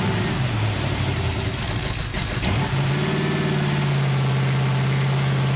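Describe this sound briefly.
Chevrolet 350 small-block V8 with a solid-lifter Comp Cams camshaft, running on an engine test stand.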